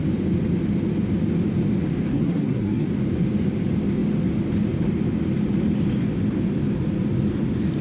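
Steady cabin noise of an Airbus A320-family jet airliner in flight, heard from inside the cabin: a constant low rumble of the engines and airflow.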